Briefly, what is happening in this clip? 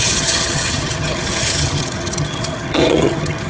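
Appam batter sizzling in a hot appam pan as the pan is swirled to spread it.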